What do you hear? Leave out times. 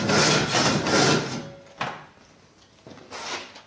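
Large coarse-toothed handsaw cutting through timber held in a wooden sawbuck. It starts with irregular short strokes and knocks.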